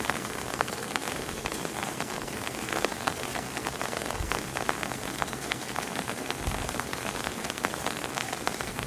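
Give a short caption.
Steady rain falling on hard surfaces, an even hiss of many drops, with a few soft low thumps scattered through it.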